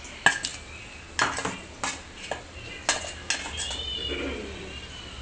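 A steel spoon clinking and scraping against a steel plate and the rim of an aluminium cooking pot as pickle is spooned into the rice, giving a string of sharp clinks about once or twice a second.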